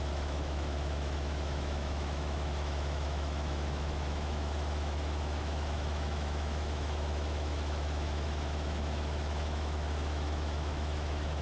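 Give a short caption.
Single-engine light airplane's piston engine and propeller running at a steady cruise setting, heard from on board as a loud, even, low drone with no change in pitch.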